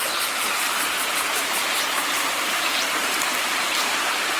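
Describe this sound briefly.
Shallow rocky creek rushing over rapids, growing steadily louder as it is approached.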